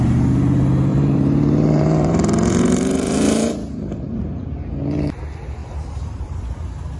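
Car engine accelerating hard, its pitch climbing steadily for about four seconds before cutting off abruptly. A quieter engine running steadily follows.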